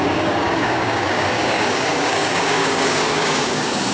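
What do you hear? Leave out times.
A pack of dirt crate late model race cars running their V8 engines at racing speed around the track.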